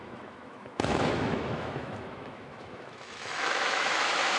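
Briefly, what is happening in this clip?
Aerial fireworks display: a couple of sharp shell bursts.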